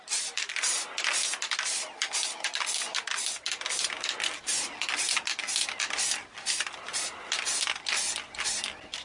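Aerosol spray-paint can spraying gloss black in many quick short bursts, several a second, laying a light coat onto a plastic wing-mirror surround.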